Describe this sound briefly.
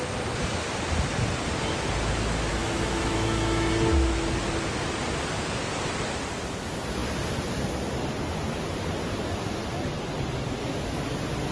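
Kjosfossen waterfall on the Flåm Railway, a loud steady rush of falling water.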